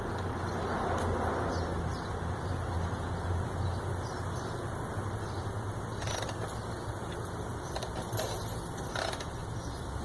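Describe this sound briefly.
A Harley-Davidson with a re-jetted S&S carburettor being kick-started by hand.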